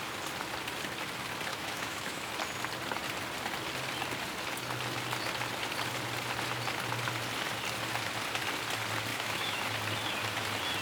Soundscapes > Nature
Gewitter und Landregen - Steady Rain and Thunder
Once again a new recording of a steady rain with some nice thunder growling in the background. Recorded with a Zoom H2 essential.